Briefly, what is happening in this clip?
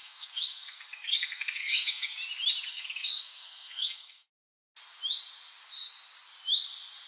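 Songbirds singing: many overlapping short high chirps and trills.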